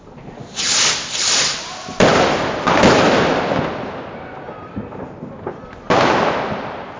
outdoors, new years eve at midnight: church bells, fireworks, people